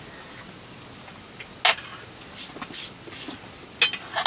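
A metal fork clinking against a frying pan while eating from it: one sharp clink about two seconds in, then two lighter clinks near the end.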